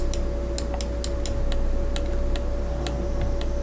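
Computer mouse buttons clicking in irregular runs, about three or four sharp clicks a second, over a steady electrical hum.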